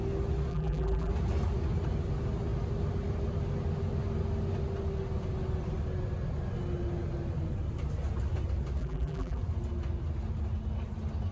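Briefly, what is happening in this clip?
Scania OmniCity bus heard from inside the saloon while under way: a low engine and road rumble with a steady drivetrain whine.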